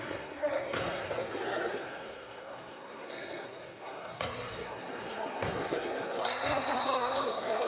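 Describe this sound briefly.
Basketball bouncing on a hardwood court as it is dribbled, echoing in a large hall, with voices calling out throughout.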